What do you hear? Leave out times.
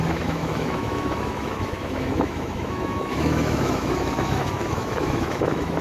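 Motorcycle engine running while riding along a street, with wind rushing on the microphone.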